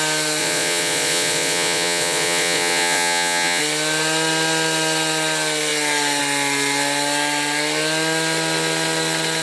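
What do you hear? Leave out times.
Concrete saw cutting through a concrete patio slab, its motor running at a steady high pitch.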